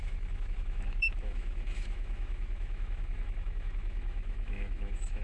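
Honda Jazz engine idling with a steady low, evenly pulsing rumble, and a single short high beep from the Foxwell OBD scanner's keypad about one and a half seconds in.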